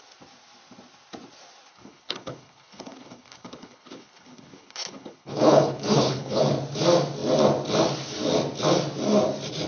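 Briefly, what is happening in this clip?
Hand sanding inside the slot of a small wooden disc: an abrasive strip rubbed quickly back and forth, making a steady rhythmic rasp.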